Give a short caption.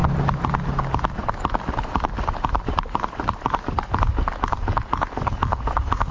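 A horse's hooves striking an asphalt road in a quick, even clip-clop under a rider.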